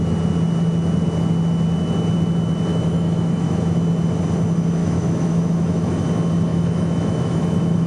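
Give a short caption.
Steady cabin drone of an MD-82 airliner in flight, from its two rear-mounted Pratt & Whitney JT8D turbofans and the rushing airflow. A strong low hum dominates, with a faint high engine whine that wavers slightly in pitch.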